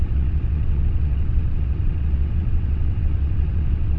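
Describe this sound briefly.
Diesel engine of a Hino Liesse small bus (KC-RX4JFAA), heard from inside the passenger cabin as a steady low drone that barely changes.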